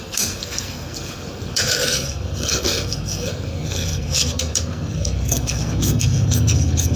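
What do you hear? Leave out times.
Large tailoring scissors cutting through dress fabric: a run of short, crisp snips at irregular intervals as the blades close along a curved line.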